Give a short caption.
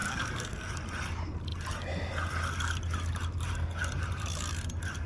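A spinning reel being cranked steadily as a hooked jack crevalle is reeled in, over water lapping and a steady low wind rumble on the microphone.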